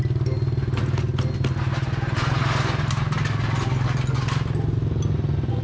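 An engine running steadily with a low, fast-pulsing drone, with crackling and rustling noise over it that swells about two and a half seconds in and again near the end.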